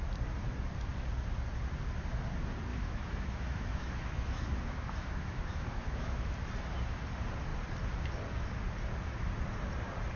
equipment used: M-Audio Microtrack
hill along pond
Montreal, QC, Canada, 28 August 2008